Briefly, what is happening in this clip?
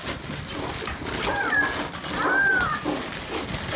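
Maltese puppies yipping and whining as they play, high-pitched, with short rising-and-falling yelps.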